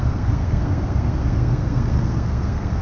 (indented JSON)
{
  "title": "Mt Royal Station, Cathedral St, Baltimore, MD, USA - Cicadas",
  "date": "2019-09-03 14:20:00",
  "description": "Cicadas that could not be seen, but heard. captured with Zoom H4N recorder.",
  "latitude": "39.31",
  "longitude": "-76.62",
  "altitude": "31",
  "timezone": "America/New_York"
}